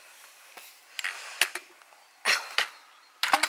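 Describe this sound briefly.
A person breathing out hard a few times.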